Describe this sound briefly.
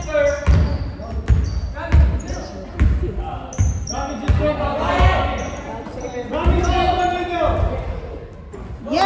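Basketball dribbled on a hardwood gym floor.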